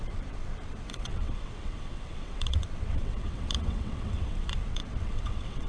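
Wind buffeting the microphone with a low rumble while riding a bicycle, with a few sharp, irregular clicks and ticks from the bike.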